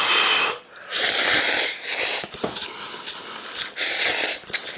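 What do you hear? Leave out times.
A person slurping instant ramen noodles into the mouth.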